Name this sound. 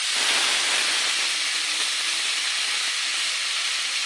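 hiss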